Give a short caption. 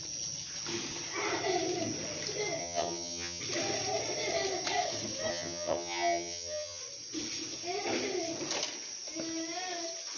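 Indistinct talking, with wet squelching and splashing as raw duck pieces are handled in a basin and in a pot of water.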